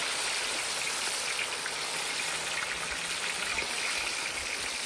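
Snakehead fish pieces deep-frying in hot oil in a wok: a loud, steady sizzle full of fine crackling pops.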